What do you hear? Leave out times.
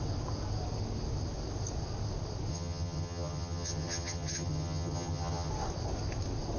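A few faint, sharp clicks and taps of a plastic two-way switch and its screw terminals being handled as a wire is fitted, over a steady high-pitched background hiss.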